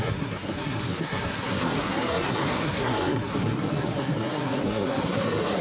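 Engine of an old open military-style jeep running as it drives along the street, with road and wind noise and a few steady tones that step up and down in pitch.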